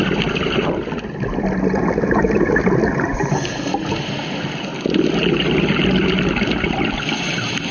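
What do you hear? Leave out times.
Scuba diver's breathing heard underwater.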